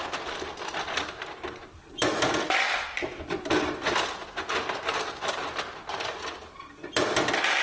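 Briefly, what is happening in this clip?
Refrigerator door ice dispenser running in about four presses with short breaks, its motor whirring while ice cubes clatter into a plastic bowl.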